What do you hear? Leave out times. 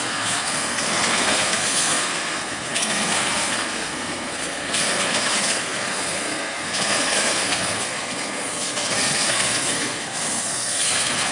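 Double-stack intermodal freight train of container well cars rolling steadily past, wheels clacking irregularly over the rail joints with a thin, high wheel squeal running under the noise.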